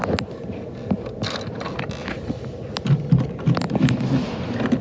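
Plastic LEGO pieces clicking and knocking as a hand handles them on a wooden tabletop: a scatter of light, irregular clicks with a few soft thumps in the second half.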